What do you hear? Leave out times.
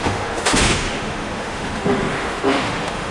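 Footsteps and rustling handling noise from a handheld camera carried at walking pace through a concrete parking garage. It is a few dull thumps and scuffs.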